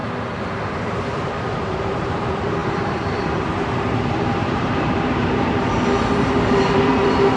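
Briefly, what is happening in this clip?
GE AC4400 and EMD SD70M diesel locomotives hauling an empty coal unit train across a steel trestle viaduct.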